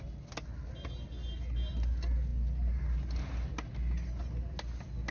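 A heavy fish-cutting knife chopping a trevally on a wooden log block: about a dozen sharp knocks at uneven spacing, over a steady low rumble.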